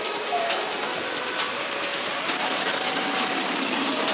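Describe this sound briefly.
Busy city street noise picked up on a handheld camcorder: a steady wash of traffic with indistinct voices of people around.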